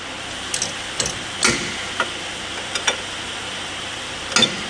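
Sharp metallic clinks, about eight spread irregularly, of a steel spanner knocking against a forklift mast's hydraulic hose fittings and frame as a fitting is undone.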